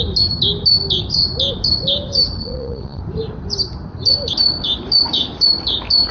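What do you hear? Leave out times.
A small songbird singing.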